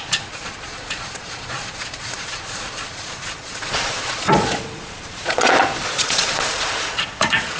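Scattered light metallic clicks and clinks from handling a new brake disc on the wheel hub and fitting its small retaining screw, with the loudest cluster of clicks about six seconds in.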